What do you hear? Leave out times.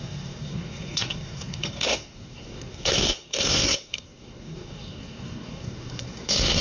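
Cordless drill spinning a socket extension to back bolts out of a transmission case.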